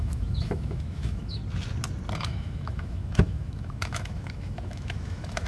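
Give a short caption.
A folding plastic table being unfolded and set up: scattered knocks and clicks from its metal legs and hinges.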